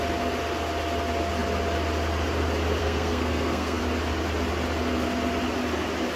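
Steady room noise from a running machine: an even hiss over a low hum and a faint steady tone, unchanging throughout.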